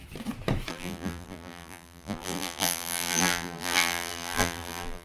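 Cardboard packaging handled by hand: the open flap of an outer retail box and an inner cardboard box scraping and sliding against each other, a run of small scratches and taps with a longer stretch of scraping in the middle.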